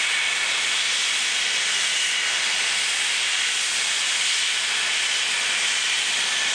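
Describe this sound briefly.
Rolls-Royce Avon turbojets of two English Electric Lightning F6 jets idling on the ground: a loud, steady high-pitched whine over a hiss.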